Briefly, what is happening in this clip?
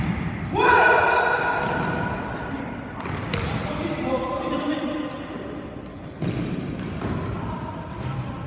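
Basketball bouncing on a gymnasium floor during play, irregular thuds as it is dribbled and passed, with brief shoe squeaks and players' voices ringing in the large hall.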